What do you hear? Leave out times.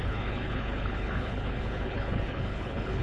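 Steady noise of a Boeing 777's jet engines as the airliner moves along the runway.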